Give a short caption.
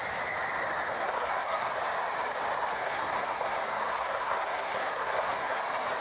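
Electric-hauled passenger trains running through a station, heard as a loud, steady rush and rattle of coaches passing.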